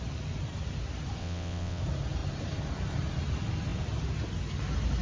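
Steady low rumble of street traffic under an even hiss.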